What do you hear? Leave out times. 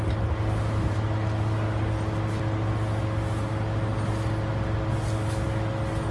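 Steady low mechanical hum with faint steady tones above it, unchanging throughout.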